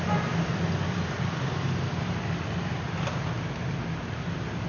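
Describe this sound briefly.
Diesel train engines running with a steady low hum over a wash of noise.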